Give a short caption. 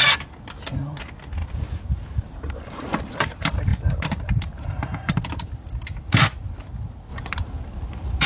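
Tools and metal parts being worked at a steel electrical disconnect box.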